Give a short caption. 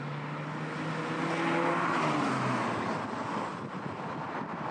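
Raffo Belva sports car on the move.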